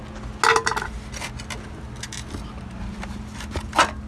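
Hard objects being handled: a few sharp clinks and knocks, the loudest less than a second in with a brief ringing, another near the end, and lighter clicks between. The circular saw is not running.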